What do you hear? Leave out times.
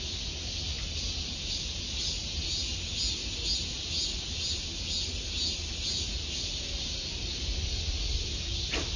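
Loud summer cicada chorus, a high pulsing buzz, with wind rumbling on the microphone and a few sharp clicks.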